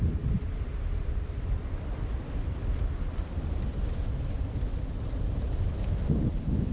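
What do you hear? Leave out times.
Wind buffeting the microphone of a camera hung from a kite line.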